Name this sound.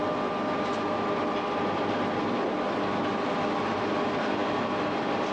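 screw press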